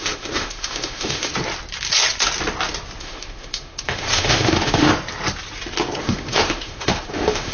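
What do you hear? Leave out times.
A cardboard shipping case of trading-card boxes being handled and opened: cardboard rustling and scraping, broken by short knocks and clicks.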